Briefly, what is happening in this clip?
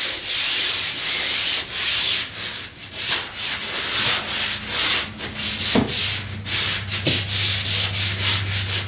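Pole sander, sandpaper on a swivel head, being pushed back and forth across an old drywall ceiling to take off the last remnants of popcorn texture before priming. Each pass is a rasping stroke.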